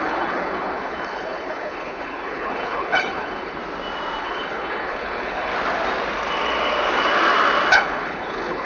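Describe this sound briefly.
Busy street traffic: engines and tyres running, with car and motorbike horns honking several times.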